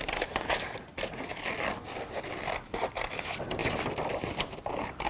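Scissors cutting through stiff construction paper in many short, irregular snips, with the sheet rustling and scraping as it is turned around the shamrock outline.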